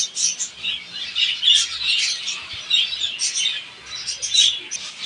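A colony of zebra finches chirping: many short, high calls overlapping without a break.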